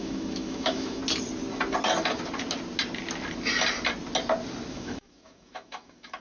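Scattered light clicks and taps of long needle-nose pliers and metal hose clamps as the fuel pump vacuum hose is worked loose in an Onan B43G engine bay. They sound over a steady low hum that cuts off suddenly about four and a half seconds in, leaving fainter clicks.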